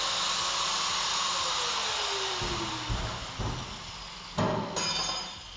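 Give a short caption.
Handheld power cutting tool grinding through the aluminium floor plate of a boat hull to open the hole for the jet intake: a steady high whine with grinding noise.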